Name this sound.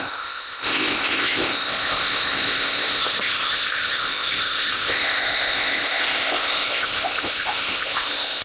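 water tap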